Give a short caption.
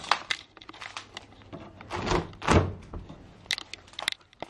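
Irregular knocks and thuds in a small room.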